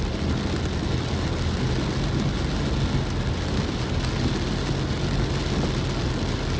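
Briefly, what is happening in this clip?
Heavy rain pelting a car's windshield and roof, heard from inside the cabin as a steady dense patter, over the low hum of the moving car.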